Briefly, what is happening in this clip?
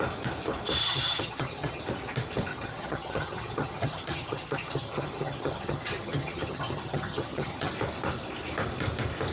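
Kitchen knife chopping garlic on a cutting board.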